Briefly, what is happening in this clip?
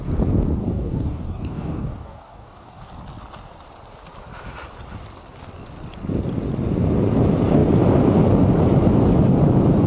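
Wind buffeting the microphone of a fast-moving electric bike.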